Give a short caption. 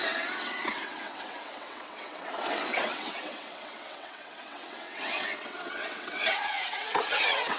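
Radio-controlled off-road truck driving on dirt, its motor whining up and down in pitch as it speeds up and slows, with tyre and gravel noise.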